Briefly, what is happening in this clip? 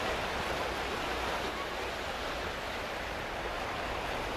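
Steady rushing wash of water, with car tyres sloshing through floodwater that covers the street.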